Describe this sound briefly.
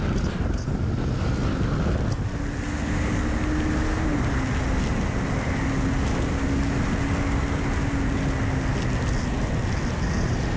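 KTM 390 Duke's single-cylinder engine running hard at speed, heavily masked by wind buffeting the microphone.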